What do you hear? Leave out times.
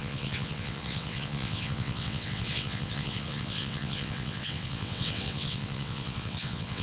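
Watermelon being bitten and chewed, with scattered sharp clicks, over a steady low pulsing drone.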